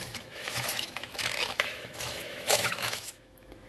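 A fork tossing chopped cabbage and shredded raw beet in a glass bowl: a crackly rustle of the wet vegetables with short clinks of the metal tines against the glass, stopping about three seconds in.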